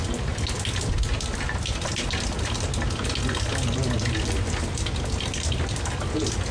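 Rain dripping and pattering, irregular drops ticking close by over a faint steady low noise.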